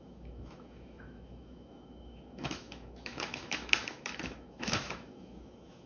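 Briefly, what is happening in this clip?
Chopsticks clicking and tapping against a ceramic bowl while stirring ramen noodles: a few scattered clicks.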